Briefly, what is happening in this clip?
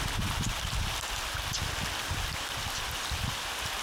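Light rain falling on a pond's surface: an even hiss with scattered ticks of individual drops, over irregular low rumbles at the microphone.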